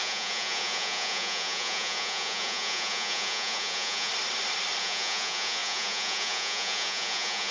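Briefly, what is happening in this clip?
JetCat 160SE model jet turbine running steadily in flight, with the rush of air over the airframe, heard from a mini camera in the model jet's cockpit.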